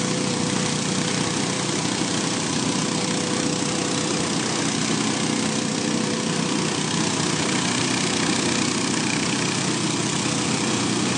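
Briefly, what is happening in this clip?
Hurricane 314 stand-on leaf blower running steadily.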